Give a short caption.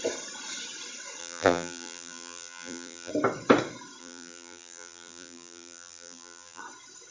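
Ground pork frying in a large metal wok: a steady sizzle with scrapes and taps of a wooden spatula against the pan.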